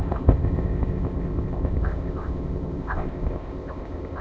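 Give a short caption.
Car driving, heard from inside the cabin.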